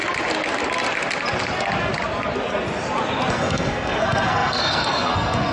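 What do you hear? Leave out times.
Indoor volleyball rally in a large gym: the ball is struck and bounces on the hard court floor in sharp, repeated hits, while players shout calls. The sound echoes through the hall.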